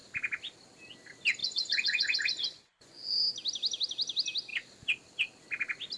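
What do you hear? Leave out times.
Small songbird singing in quick trilled chirps.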